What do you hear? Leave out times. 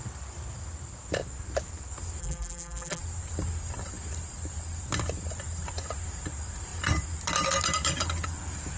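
A steady, high-pitched insect drone, like crickets, with a low hum beneath.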